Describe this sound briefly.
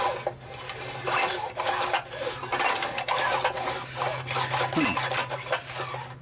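Small Tecumseh engine of a Craftsman Eager 1 edger being cranked over by its recoil starter with the spark plug out and grounded for a spark test.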